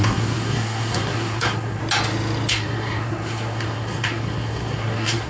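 About half a dozen light, sharp metallic clicks and taps at irregular intervals, from small screws and thin sheet-metal can and colander parts being handled. A steady low hum runs underneath.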